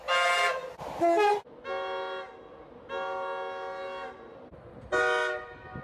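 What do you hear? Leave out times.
Two-tone train horns sounded again and again: a rapid run of short blasts, many stepping between a high and a low note, from several trains in turn.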